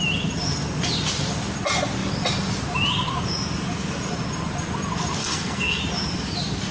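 A bird calling with a short high chirp repeated about every three seconds, over a steady low hum. A sharp click about two seconds in, with fainter ticks later.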